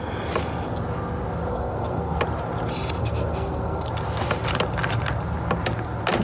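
Eating sounds: fingers picking through a seafood boil in a plastic tub, with chewing and mouth sounds, heard as scattered small clicks and crackles that come thicker near the end.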